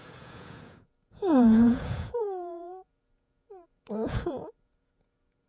AS028438 grief
voice of user AS028438
affliction, anguish, grief, heartache, heartbreak, human, male, man, sorriness, sorrow, vocal, voice, woe, wordless